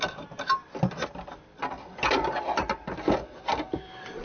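Heater blower motor being worked into its housing under a truck dash: irregular clicks, knocks and scrapes of the motor against the housing. The sharpest click comes right at the start, and a run of louder knocks follows about two to three seconds in.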